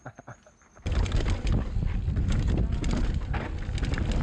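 Onboard camera sound of a mountain bike riding down a dirt trail, starting suddenly about a second in: loud wind rush on the microphone with frequent knocks and rattles of the bike over the rough ground.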